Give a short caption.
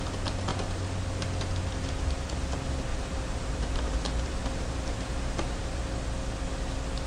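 Typing on a computer keyboard: irregular runs of key clicks with short pauses between them, over a faint steady hum.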